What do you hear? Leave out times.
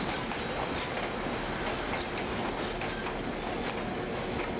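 Passenger train of diesel locomotives and heritage coaches rolling past at close range, a steady rumble of running gear with wheels clicking over rail joints.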